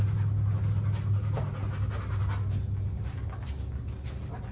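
A black Labrador retriever panting as she walks at heel, with scattered footsteps and taps on the floor, over a steady low hum.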